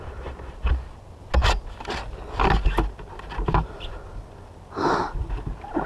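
A few sharp knocks and clicks close to the microphone, with the motorcycle's engine not running, and a short breathy rush of noise about four and a half seconds in.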